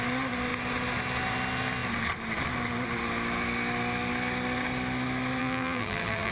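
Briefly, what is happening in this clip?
Ford Fiesta RS WRC rally car's 1.6-litre turbocharged four-cylinder engine at full throttle. After a brief pass-by, it is heard up close on board: the pitch climbs through each gear and drops sharply at each quick upshift, over and over, with tyre and road noise beneath.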